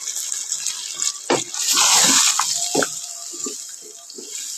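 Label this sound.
pouring water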